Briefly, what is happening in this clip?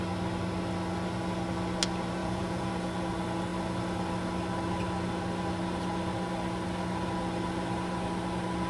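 Steady low electrical hum.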